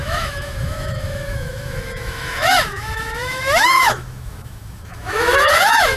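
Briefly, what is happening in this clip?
HGLRC Sector 5 V3 quadcopter's brushless motors and propellers whining on a 4S battery, with about six short throttle punches in which the pitch jumps up and the sound gets louder, falling back to a steadier, quieter hover tone between them.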